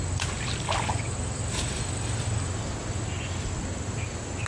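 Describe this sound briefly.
Outdoor ambience.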